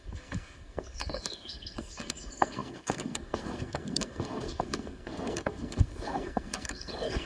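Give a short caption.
Irregular sharp wooden knocks and taps.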